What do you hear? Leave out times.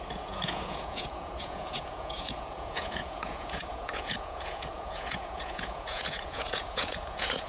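Fingers and a small hand tool scraping and scratching through gritty soil.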